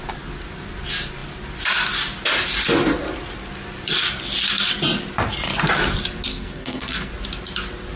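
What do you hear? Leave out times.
Hard plastic Beyblade parts clicking and rattling as they are handled and fitted together, with a ripcord fed into its launcher. Sharp single clicks and short clattering, scraping bursts.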